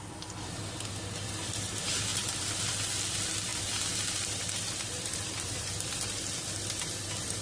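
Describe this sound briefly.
Minced garlic sizzling in hot oil in a stainless steel frying pan, stirred with a wooden utensil, with small crackles throughout.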